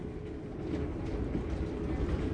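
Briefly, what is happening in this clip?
Heuliez GX 327 city bus idling while stopped: a steady, even engine rumble.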